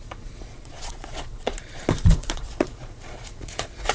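Hands handling a cardboard trading-card hobby box: scattered light taps and scrapes, with one dull thump a little past two seconds in.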